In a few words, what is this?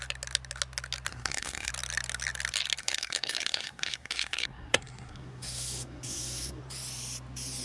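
spray paint can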